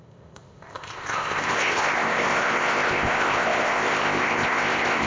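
Concert hall audience applauding. It starts about a second in after a quiet pause and swells quickly into full, steady applause.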